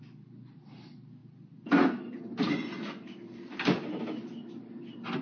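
Kitchen cupboard and refrigerator doors being opened and shut: a sharp knock about one and a half seconds in, then a few softer clunks, after near silence at the start.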